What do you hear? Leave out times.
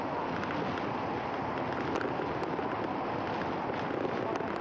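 Wind and road noise on a bicycle-mounted camera's microphone while riding. It is a loud, steady rush with constant small crackles.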